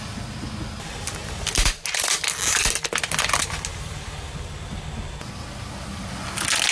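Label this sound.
plastic toy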